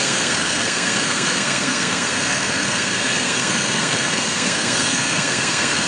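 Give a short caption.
Medical helicopter's turbine engine running steadily, its rotors turning on the ground, a constant high whine over an even rush.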